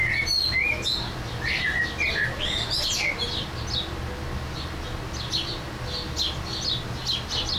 Haaksbergen, Nederland - In the backyard 2
Birds, wind and neighbours chatting in the backyard of my parents house.
Zoom H2 recorder with SP-TFB-2 binaural microphones.